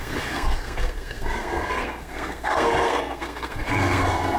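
Great Dane play-growling three times in rough bursts of under a second each while tugging on a ring toy.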